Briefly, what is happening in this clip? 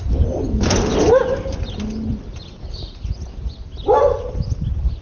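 Birds calling: small birds chirping faintly throughout.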